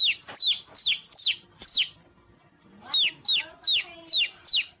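Chicken distress calls: loud, sharp peeps, each falling steeply in pitch, about two and a half a second, with a pause of about a second near the middle. This is a lure call for drawing in mongooses.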